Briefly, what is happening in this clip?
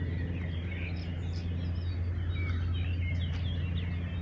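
Small birds chirping and twittering over a steady low hum.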